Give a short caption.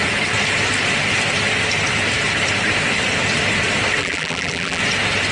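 Steady heavy rain hissing, with scattered small drop ticks.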